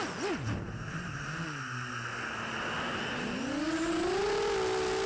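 Shen Drones Krieger FPV quadcopter's motors and propellers, heard from the onboard camera. The high whine drops sharply at the start as the throttle is cut, stays low and wavering for about three seconds, then rises again as the throttle comes back up, over a hiss of wind.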